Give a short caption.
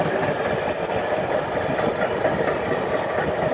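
Empty container flat wagons of a long freight train rolling past at speed, wheels clattering over the rails in a continuous dense rumble.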